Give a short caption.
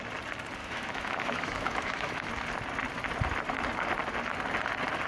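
Bicycle rolling over rough ground: a steady crunching hiss from the tyres with many small clicks and rattles.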